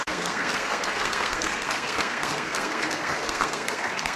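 An audience applauding steadily, dense clapping from many hands.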